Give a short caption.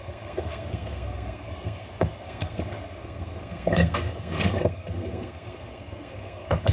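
Clicks and knocks of a dome IP camera's plastic housing, metal bracket and circuit boards being handled and set down on a workbench: a handful of sharp taps.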